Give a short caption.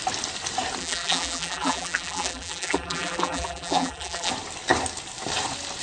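Moong dal paste sizzling in hot ghee while a wooden spatula stirs it continuously, with scattered scrapes and light knocks of the spatula on the pan. It is the first stage of roasting the paste for halwa.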